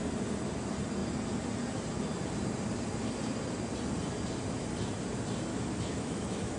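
Wind tunnel fan running steadily: a continuous rushing-air noise with a low hum underneath.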